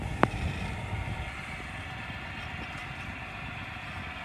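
Two sharp knocks in the first half second, then a steady low rumble of a model diesel locomotive running on the layout.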